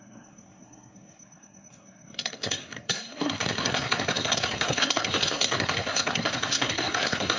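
Domestic sewing machine stitching a double-folded hem in cotton fabric: a few clicks about two and a half seconds in, then a rapid clattering run of stitches for about five seconds that stops suddenly.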